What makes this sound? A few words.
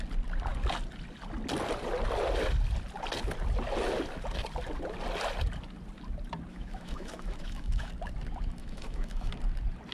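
waves on boat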